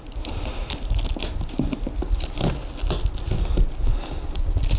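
Scissors picking and cutting at the plastic wrap and tape on a shipping box, the plastic crinkling and tearing in short, irregular crackles.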